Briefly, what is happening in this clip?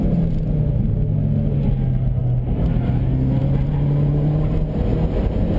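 Car engine driven hard on a hot lap.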